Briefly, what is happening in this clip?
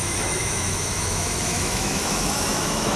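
R68 subway train departing.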